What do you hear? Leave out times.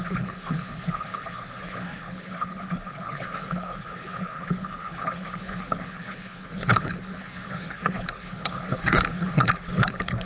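A 420 sailing dinghy driving through choppy sea.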